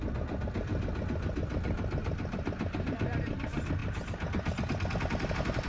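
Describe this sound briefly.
Fishing boat's engine running at a steady idle, a fast, even chugging of firing pulses.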